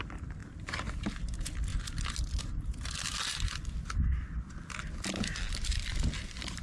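Hands handling small fishing tackle close to the microphone: plastic packaging crinkling and rustling, with a run of small, irregular clicks as split rings and swivels are fitted.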